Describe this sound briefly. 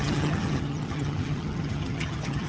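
A car ferry's diesel engines drone steadily across the water, mixed with wind on the microphone and the wash of water.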